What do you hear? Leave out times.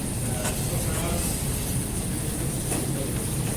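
Steady low hum and hiss of room background noise, with faint voices and a few light clicks.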